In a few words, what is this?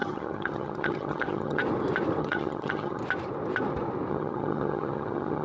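gas stove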